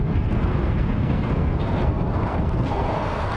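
Loud, steady wind buffeting an action camera's microphone, mixed with vehicle road and engine rumble while on the move.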